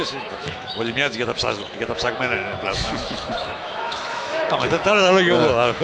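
A basketball being dribbled on the court during live play, short bounces under voices, with a man's voice loudest near the end.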